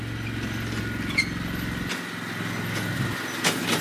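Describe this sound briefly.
A small engine running steadily at a constant pitch.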